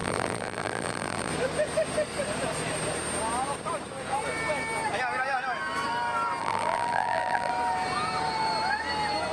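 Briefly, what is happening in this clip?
Passenger boat's engine running steadily under wind buffeting and rushing water on the open deck.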